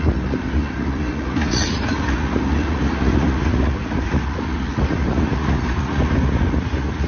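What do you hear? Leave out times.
Freight cars (covered hoppers and tank cars) rolling past steadily, with a continuous low rumble and steel wheels clacking irregularly over the rail joints.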